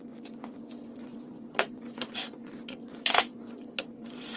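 Light handling clicks and knocks of a plastic bike pedal, grease tube and metal crank arm as the pedal is greased and lined up to be threaded on, the loudest cluster about two-thirds of the way in. A steady low hum runs underneath, and a soft hiss comes in near the end.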